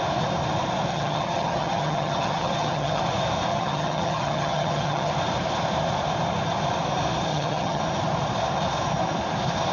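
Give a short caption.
Thrush 510G crop-duster's GE H80 turboprop idling steadily with a constant turbine whine, kept running while its hopper is loaded with seed.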